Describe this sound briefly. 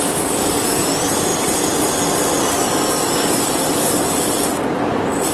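Small electric motor and gear train of an ornithopter wing-flapping mechanism running, a steady mechanical whir with a high hiss.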